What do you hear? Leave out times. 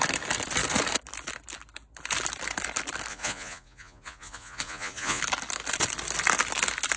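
Paper bag and clear plastic wrap of a frozen sandwich crinkling and rustling as they are handled.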